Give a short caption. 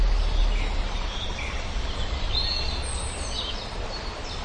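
Songbirds chirping in many short, quick calls that fall in pitch, over a steady hiss of distant running water.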